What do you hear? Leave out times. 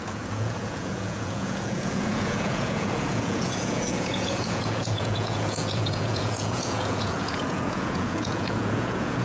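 Steady outdoor background rumble, like distant traffic.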